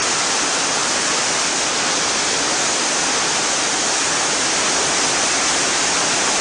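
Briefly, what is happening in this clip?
Heavy tropical rainstorm over rainforest: a steady, dense hiss of rain pouring down.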